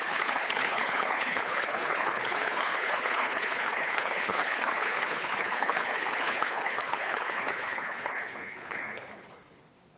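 Audience applauding steadily, then dying away about eight and a half seconds in.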